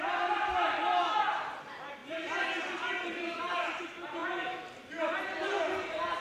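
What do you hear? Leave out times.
Men's voices speaking, with no other distinct sound standing out.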